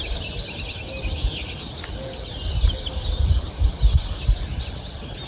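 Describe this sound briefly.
Several songbirds singing and chirping at once, a busy overlapping chorus of high, quick notes. Scattered low thumps come through on the microphone.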